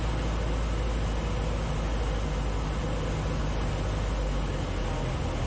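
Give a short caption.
Citabria light airplane's piston engine and propeller running steadily on a low approach to landing, with a loud, even drone.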